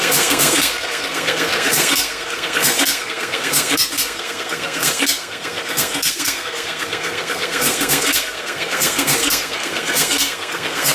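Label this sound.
engine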